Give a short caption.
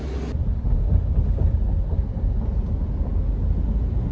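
Loud, steady low rumbling noise on a phone microphone while walking, which cuts off abruptly. A few soft knocks follow in a quiet room.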